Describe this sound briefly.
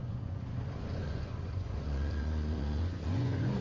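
Dirt bike engine running under way, revving up a few times as it pulls through gears, with water splashing from the tyres as it rides through a shallow stream.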